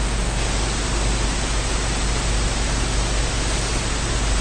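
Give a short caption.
Loud, steady static-like noise.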